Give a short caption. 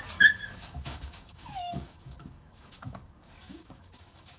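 Dutch shepherd puppies scrambling over and through a stack of car tyres, with steady scuffing and scratching of paws and claws on rubber and gravel. A few short, high puppy whines break in.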